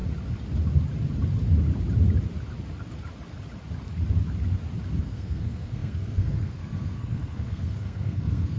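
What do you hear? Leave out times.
Thunder rolling in long low rumbles over steady rain.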